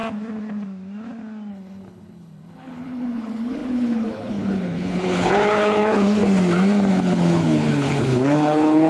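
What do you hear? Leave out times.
Peugeot 309 GTi 16V rally car's four-cylinder engine revving hard through the gears, its pitch climbing and dropping at each shift.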